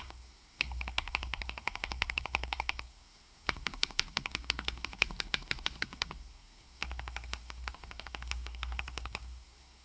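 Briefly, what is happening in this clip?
Typing on a KBDFans KBD67 Lite R2 mechanical keyboard rebuilt with a replacement PCB and a mute silicone gasket.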